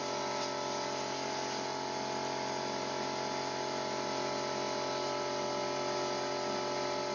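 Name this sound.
texture sprayer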